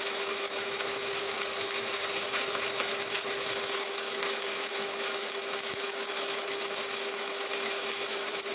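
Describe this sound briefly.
Stick (MMA) welding arc burning steadily on a 3 mm basic-coated LB-52U electrode at low current, about 90–100 A, from an Evrolux IWM190 inverter. It makes an even hiss and fine crackle over a constant hum, with no sputtering, because the arc is neither jumping nor wandering.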